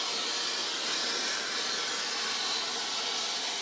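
Helicopter's turbine engine and rotor running steadily after landing, a loud even rush with a thin high whine on top, heard through the open cabin door.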